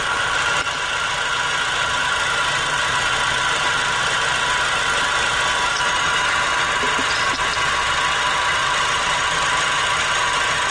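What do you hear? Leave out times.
Fuel injectors on a 1997 Nissan Altima's 2.4-litre four-cylinder clicking, heard through a mechanic's stethoscope while the engine idles rough with a cylinder 4 misfire.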